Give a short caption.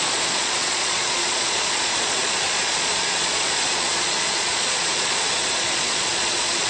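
Milwaukee core drill running steadily under load, its bit boring into the wall.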